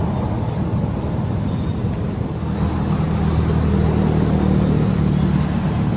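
Steady low engine-like hum, such as a distant motor vehicle running, over a constant background noise.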